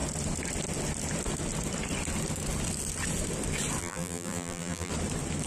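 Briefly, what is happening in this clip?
A fire grilling patin fish, crackling with scattered sharp pops over a steady hiss.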